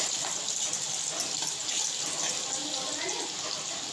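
Sliced onions frying in hot mustard oil in an iron kadai: a steady sizzling hiss with scattered crackles.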